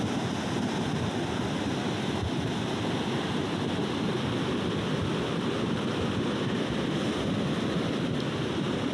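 Muddy floodwater rushing fast, with heavy rain falling: a loud, steady, unbroken rush of water.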